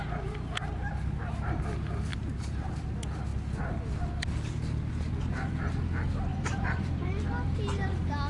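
Dogs at a nearby kennel barking and yipping in many short, scattered calls, over a steady low rumble.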